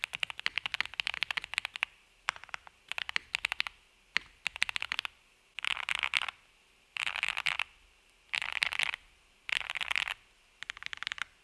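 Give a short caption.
Fast, continuous typing on a Jelly Evolv custom mechanical keyboard with lubed and filmed Gateron Oil King linear switches, foam-dampened case and PBT keycaps, giving a creamy clack.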